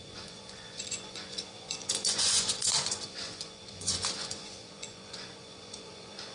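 Small plastic beads rattling and clicking against a steel bowl as they are picked up on a needle: a run of light clinks in the first half, then a short second run about a second later.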